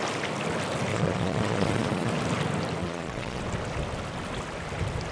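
River water rushing steadily, a continuous even noise.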